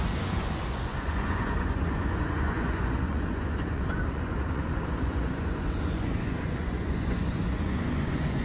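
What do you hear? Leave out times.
Heavy snowplow trucks with front blades driving through snow, their engines running with a steady rumble.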